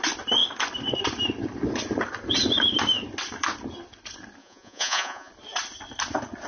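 Hooves of several cattle trotting over dry packed dirt: a run of sharp knocks and scuffs that thins out after about four seconds. A few short, high bird chirps come in the first three seconds.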